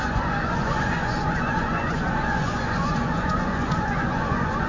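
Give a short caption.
A flock of geese honking, many overlapping calls going on continuously, with a low steady rumble underneath.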